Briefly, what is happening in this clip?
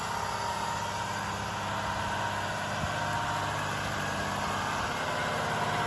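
John Deere 8R 250 tractor's diesel engine running steadily under load as it pulls a chicken litter spreader, growing louder as it draws close.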